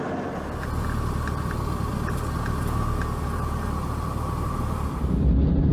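Steady low rumble of an aircraft in flight heard from inside the cockpit, with a faint steady whine over it. About five seconds in it gives way to a louder, deeper rumble.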